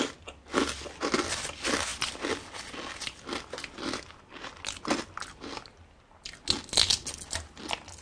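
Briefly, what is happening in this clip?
Close-miked eating.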